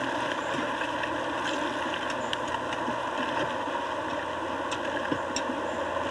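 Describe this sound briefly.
An engine running steadily, with a few faint sharp clicks over it.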